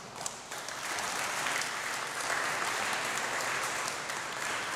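Audience applauding, swelling up about a second in and then continuing steadily.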